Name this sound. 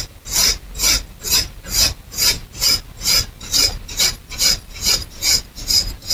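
kinetic sand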